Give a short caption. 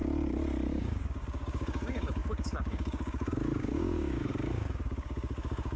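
Off-road dirt bike engine running close by, revving up and down on a rough forest trail.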